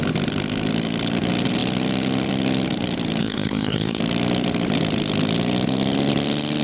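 Petrol radial engine of a large-scale RC warbird running hard, its pitch sagging and rising again a few times as it passes.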